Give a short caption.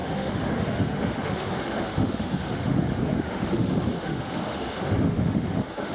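Empty container flat wagons of a freight train rolling past in a long line, their wheels clattering over the rail joints in a steady clickety-clack.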